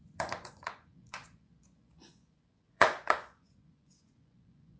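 Small plastic play-dough tools clacking against a plastic tray: a few sharp knocks in the first second and a half, then two louder ones about three seconds in.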